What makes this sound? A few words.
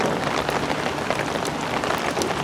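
rain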